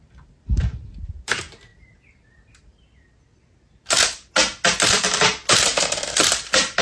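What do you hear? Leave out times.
LEGO blowback pistol mechanism cycling by hand: bursts of rapid plastic clacking from the brick slide and action, with ejected LEGO shell pieces flying out, separated by quiet gaps.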